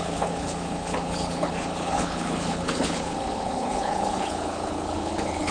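Hiroshima Electric Railway 800 series tram heard from inside the car: a steady hum with tones from its armature-chopper-controlled traction equipment, with light clicks in the first half. A little over three seconds in the tones change, and a higher whine comes in.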